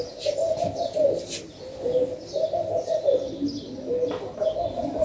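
A dove cooing over and over, its low phrases repeating every second or so, with small birds chirping faintly and briefly above it.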